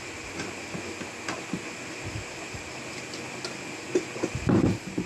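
Mealtime sounds of eating and drinking at a table: faint small clicks while a man drinks from a plastic water bottle, then a short cluster of louder knocks and mouth noises about four and a half seconds in.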